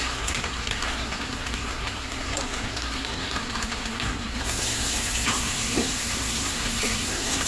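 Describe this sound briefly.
Skillet of sausage and shrimp pasta in tomato sauce sizzling steadily over an electric coil burner, with scattered crackles.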